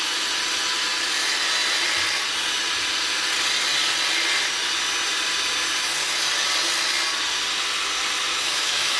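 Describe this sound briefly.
Electric angle grinder with a cutting disc cutting through a sheet-metal plate.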